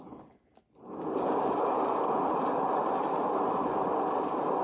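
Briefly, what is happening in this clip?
Turntable spinning a wet acrylic pour painting, running with a steady whirring noise.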